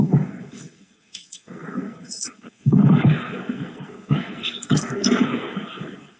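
A scattering of sharp clicks among muffled rustling and knocking noises, picked up in short bursts by a video-call microphone.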